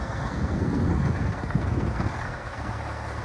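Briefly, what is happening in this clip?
2006 Kenworth T600 truck tractor's diesel engine pulling closer and growing louder.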